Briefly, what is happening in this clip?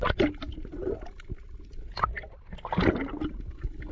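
Underwater sound heard through an action camera's housing: water gurgling and surging, with irregular sudden knocks.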